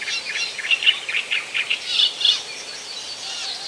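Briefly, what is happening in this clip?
Several birds singing at once, overlapping songs of rapid trills and chirps.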